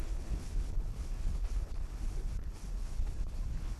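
Strong wind buffeting the microphone on a boat in rough seas: a loud, steady low rumble.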